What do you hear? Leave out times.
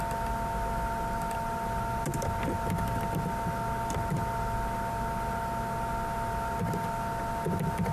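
Computer keyboard typing and mouse clicks in three short spells, over a steady electrical hum with a faint high whine.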